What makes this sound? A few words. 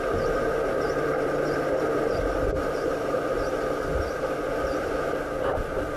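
boat engine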